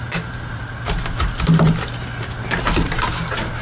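Hands handling plastic kit parts in a plastic tray: a single click, then irregular clicking and rustling with a louder clatter about one and a half seconds in. A faint steady electrical hum runs underneath.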